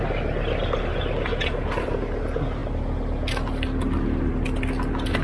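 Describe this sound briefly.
Scattered clicks and crunches on gravel as a landed fish is swung ashore onto a stony path, over a steady low rumble.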